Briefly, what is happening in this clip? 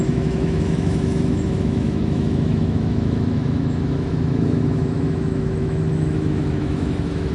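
PKP Intercity SU42 diesel locomotive pulling a passenger train away from the platform.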